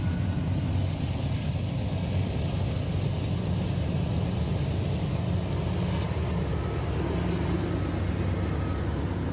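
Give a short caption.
Double-stack intermodal well cars rolling past close by: a loud, steady rumble and rattle of steel wheels on the rails.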